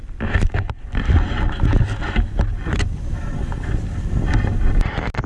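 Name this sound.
wind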